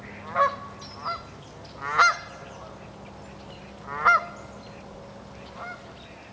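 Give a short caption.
Canada geese honking from a flock on the water: about ten separate honks.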